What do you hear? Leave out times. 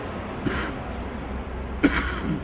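A car drives past close by.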